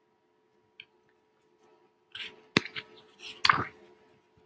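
A picture book's pages being turned and the book handled: paper rustling, with a couple of sharp clicks in the second half and a faint tick about a second in.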